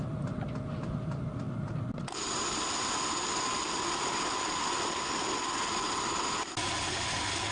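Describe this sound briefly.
Vertical milling machine running with a single-point fly cutter taking a light scratch pass on a gear blank for single-point gear cutting. Three louder spells of high-pitched cutting noise.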